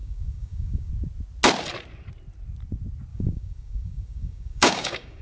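Two rifle shots from a .223/5.56 rifle, about three seconds apart, each with a short echo. Neither sets off the Tannerite target. A steady low rumble runs underneath.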